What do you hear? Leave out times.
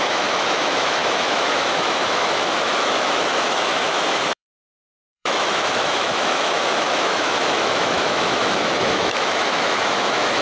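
River rapids rushing, a steady loud noise.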